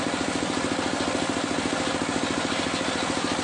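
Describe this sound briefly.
Portable circular sawmill driven by a single-cylinder diesel engine, running steadily under load throughout.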